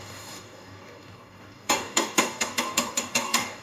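Steel spoon clinking and knocking against the side and rim of a stainless steel pot of rice gruel, about ten quick metallic knocks starting about two seconds in, as salt is stirred in.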